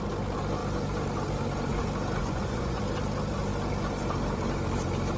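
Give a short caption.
Diesel engine of a Komatsu D20P bulldozer running steadily.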